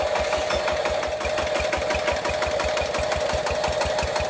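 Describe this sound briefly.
The small engine of a homemade remote-control công nông farm-tractor model runs steadily, with a fast, even chugging and a steady whine above it.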